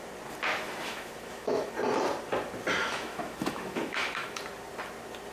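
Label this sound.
object handling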